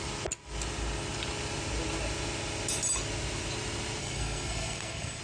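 Metal tools clinking and tapping on motorcycle parts a few times, with a short cluster of ringing clinks midway, over a steady low rumble.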